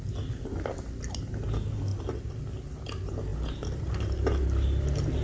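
Close-miked chewing of a mouthful of spicy soupy instant noodles and fried meatballs, with many small wet mouth clicks and smacks. It gets louder about two-thirds of the way through.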